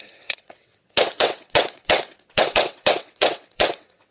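A quick string of about nine 9mm Glock pistol shots, some fired in fast pairs, ending a little before the end.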